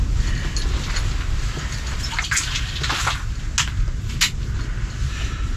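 Steady low rumble inside an ice-fishing tent, with a handful of short light clicks and taps from gear being handled, most of them in the middle of the stretch.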